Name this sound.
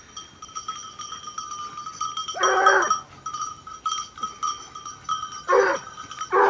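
animal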